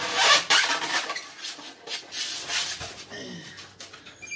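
Foam packing block rubbing and scraping against an electric scooter's frame as it is worked loose, in a run of noisy scrapes that thin out after the first two seconds or so.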